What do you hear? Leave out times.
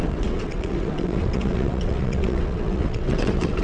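Steady rumble of riding a bicycle along city streets.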